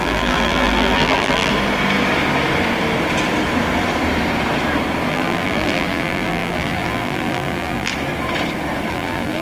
Siege Bell, Valletta, Malta - Siege Bell
the siege bell war memorial, valetta, malta.